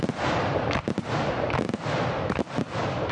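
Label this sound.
fireworks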